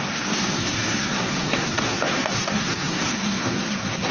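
Hot oil sizzling steadily in a pan, frying chopped garlic and onion for a baghar (tempering) for cooked greens.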